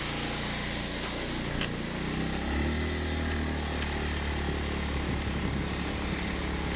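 Motorcycle engine running steadily, getting louder about two and a half seconds in as the bike moves off and rides along.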